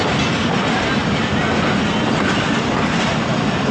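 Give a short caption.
Passenger train coaches rolling past at close range: a steady rumble of wheels on track, with the clickety-clack of wheels striking over the rail joints.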